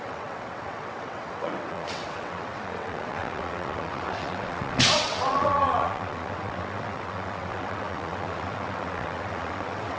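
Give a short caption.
Kendo sparring: kiai shouts from armoured players.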